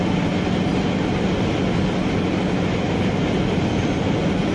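Steady city street ambience: an even rumble of traffic and people, with no voice.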